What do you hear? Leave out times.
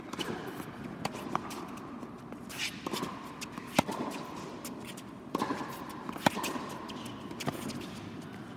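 Tennis balls being struck by racquets and bouncing on an indoor hard court: sharp pops at irregular intervals throughout, over the steady background noise of a large indoor hall.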